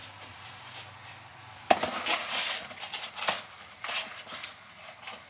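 Leather loafers being taken off and set down on a tiled entryway floor: a sharp tap about one and a half seconds in, then light scuffs and rustles as a hand straightens the shoes.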